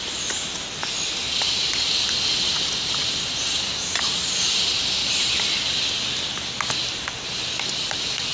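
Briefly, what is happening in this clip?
Spoon clicking and scraping against the sides of a metal camp pan while stirring, in short clusters of clicks, over a steady insect drone that swells and fades in waves.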